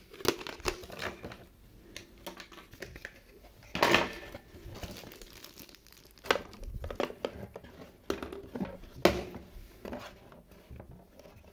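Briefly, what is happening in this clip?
Hard plastic toy kitchen pieces clacking and knocking as they are handled and packed into a plastic carry case, in irregular clicks and taps, with the case's lid snapped shut.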